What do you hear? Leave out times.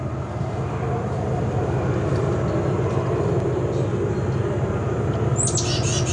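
A steady low outdoor rumble.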